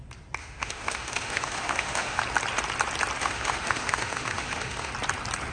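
Audience applauding after a concert band's piece: a few scattered claps, then the applause fills in about half a second in and carries on steadily.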